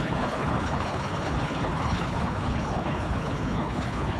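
Steady rumble of city road traffic, an even noise heavy in the low end with no clear events, heard while walking.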